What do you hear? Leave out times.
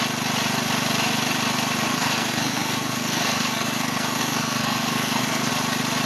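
Small engine of a ride-on miniature locomotive running steadily as the locomotive travels along the track.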